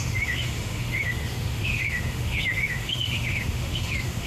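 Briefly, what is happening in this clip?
A chorus of songbirds chirping and singing, many short quick notes overlapping, over a steady low rumble.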